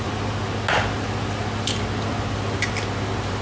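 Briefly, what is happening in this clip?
An egg cracked on the rim of a bowl.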